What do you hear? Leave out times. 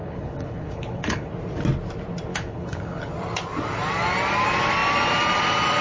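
Handheld heat gun switched on.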